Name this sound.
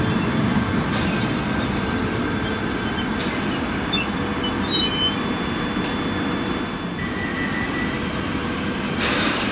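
subway train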